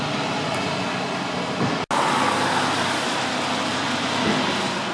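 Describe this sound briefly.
Diesel engine of a Freightliner Condor garbage truck pulling away, its pitch rising as it accelerates.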